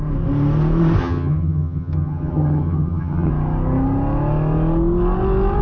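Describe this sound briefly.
Twin-turbo V8 of a tuned BMW M6 Gran Coupe with a straight-piped, catless exhaust, heard from inside the cabin, accelerating hard.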